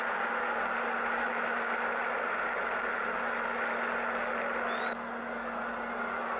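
Football stadium crowd noise, a steady wash of many voices, with a constant low hum underneath; the level drops suddenly at a cut about five seconds in.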